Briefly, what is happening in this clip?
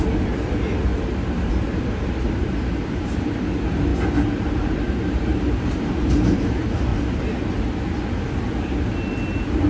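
Steady rumble of an LA Metro light rail car running along the track, heard from inside the car, with a few faint clicks.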